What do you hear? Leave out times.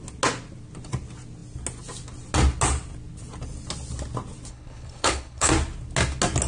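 Bottom case of an Asus Vivobook S15 S530 laptop being pried off by hand, its retaining clips snapping loose: an irregular series of sharp clicks and taps.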